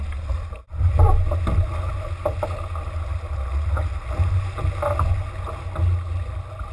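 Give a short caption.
Wind buffeting the microphone and water rushing along the hull of a J/80 sailboat heeled over and sailing fast through chop.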